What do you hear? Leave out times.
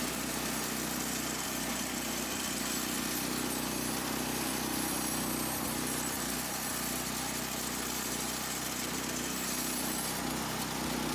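Harbor Freight Predator 212cc Hemi single-cylinder engine on a two-stage snowblower, running steadily after a choked start.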